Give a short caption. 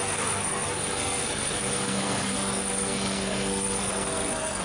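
AgustaWestland AW139 twin-turbine helicopter lifting off and climbing away overhead.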